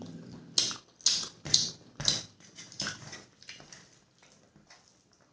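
Wet chewing and lip-smacking of someone eating rice and curry with their fingers: about five sharp smacks in the first three seconds, then quieter chewing that fades.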